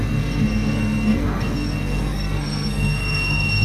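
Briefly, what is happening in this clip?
CO2 laser cutting machine at work cutting wood veneer: a steady low hum of the machine and its fume-extraction blower, with a thin high whine that breaks off briefly a few times and resumes.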